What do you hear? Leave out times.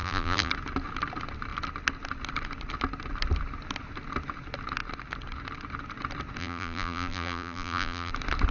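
Heavy rain: raindrops striking the camera in many sharp, irregular clicks over a steady hiss of rain on the wet road.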